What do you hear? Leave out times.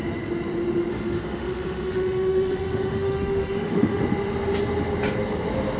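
Electric commuter train heard from the front cab, its traction motors whining with a pitch that rises slowly as the train gathers speed, over a steady rumble of wheels on track with a few sharp clicks.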